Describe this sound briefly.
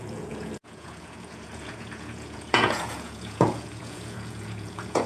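Onions, peanuts and curry leaves frying in ghee in a metal kadai, with a steady low sizzle.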